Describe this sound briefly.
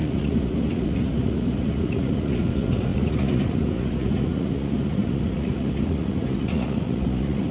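Diesel engine of a Sumitomo SH350-6 hydraulic excavator running steadily while it loads bauxite, with a few faint clicks and clanks.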